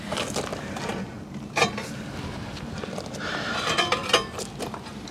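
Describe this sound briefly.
Metallic clinks and knocks from handling a bronze boat propeller as it comes off its tapered steel shaft.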